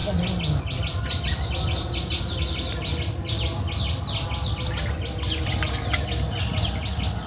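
Rapid, evenly repeated high chirping from an insect, about five to six chirps a second, going on without a break.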